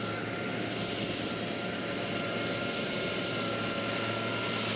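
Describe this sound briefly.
Engine of a tracked rice-hauling carrier running steadily as it drives heavily loaded with rice, with a thin high whine over the drone.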